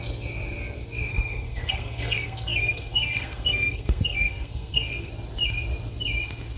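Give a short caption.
Small birds calling.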